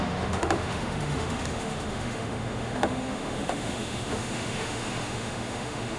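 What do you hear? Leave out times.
City bus engine running at low speed, heard inside the cabin.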